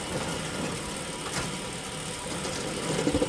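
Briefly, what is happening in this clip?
Bale elevator running steadily: the continuous mechanical rattle and hum of its drive and chain conveyor, with occasional short knocks.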